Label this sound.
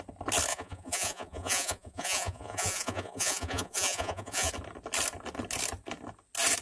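ratchet wrench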